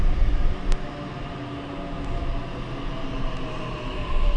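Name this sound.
electric train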